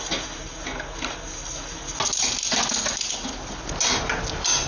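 Metal clanking and rattling of a BMX bike being lifted and set onto a steel ramp stand: quiet at first, then two spells of clattering about two and three and a half seconds in. A dog barks loudly right at the end.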